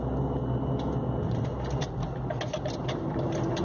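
Car cabin noise while driving slowly: a steady engine and road hum with the air-conditioning fan running, and light irregular rattling clicks in the second half.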